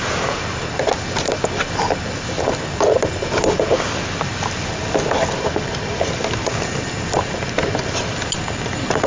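Scattered small clicks and rustles of handling, with one much sharper, louder click about three and a half seconds in and a cluster of clicks near the end.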